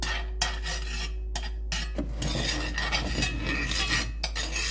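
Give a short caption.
Metal spoon scraping and clicking against a cast-iron skillet, spreading melted butter around the pan.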